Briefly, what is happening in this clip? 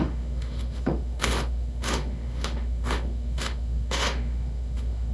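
Gritty acrylic texture paste being scraped and spread onto a canvas in short, irregular strokes, over a steady low hum.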